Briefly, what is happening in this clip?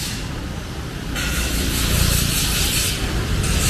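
Street traffic noise.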